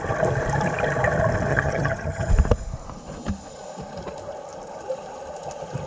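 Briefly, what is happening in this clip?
Scuba regulator exhaust bubbles gurgling and rumbling underwater, in long surges as the divers breathe out.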